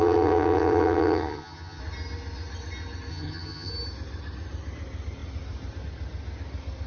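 Amtrak GE Genesis diesel locomotive's horn sounding one chord blast of about two seconds as the train starts to pull forward, followed by the steady low rumble of the moving train.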